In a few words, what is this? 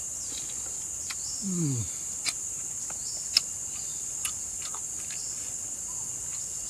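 insects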